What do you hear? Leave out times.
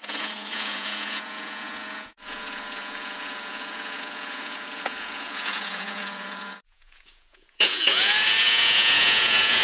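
A bench drill press runs steadily while drilling a metal tube.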